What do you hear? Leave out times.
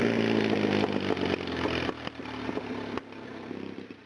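Rally car engine revving hard as it passes, climbing in pitch.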